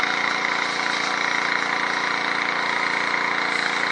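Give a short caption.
Gas-engine pressure washer running steadily, its small engine humming under the loud hiss of the high-pressure spray.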